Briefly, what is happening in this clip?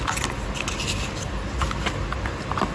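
Light clicks and taps of fingers and fingernails handling small glass ampoules seated in a plastic blister tray inside a cardboard box.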